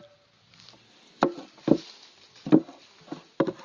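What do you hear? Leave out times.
Heavy meat cleaver chopping wild boar meat and ribs on a wooden chopping board: sharp, irregular knocks of the blade striking the wood, often several in quick succession.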